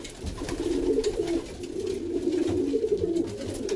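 Several racing pigeons cooing, an unbroken low rolling coo, with a few faint clicks.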